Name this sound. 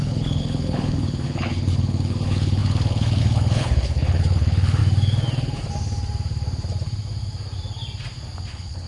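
vehicle engine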